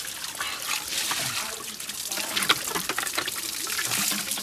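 Water poured from a plastic bucket, splashing and trickling over a pig carcass and onto a concrete slab, with small scattered splashes.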